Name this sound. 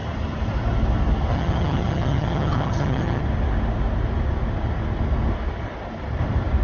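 tow truck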